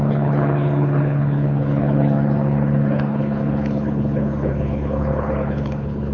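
Small propeller airplane towing an advertising banner, its piston engine droning steadily.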